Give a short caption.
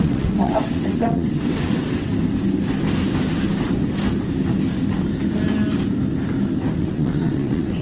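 Hospital staff handling a PPE bag and plastic sheeting: rustling with scattered clicks and knocks of equipment.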